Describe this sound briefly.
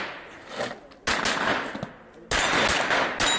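Strings of rapid gunshots from practical-shooting (IPSC) competition firing, sharp cracks in quick groups with short pauses between them, each shot trailing a long echo off the range walls.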